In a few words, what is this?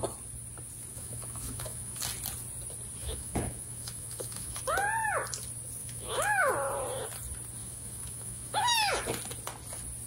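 kitten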